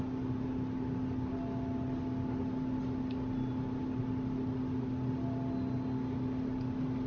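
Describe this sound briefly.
Steady low electrical hum, unchanging in pitch and level.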